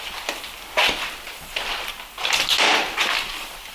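Footsteps crunching on grit and broken debris on a concrete floor, a few uneven steps, the loudest about three seconds in.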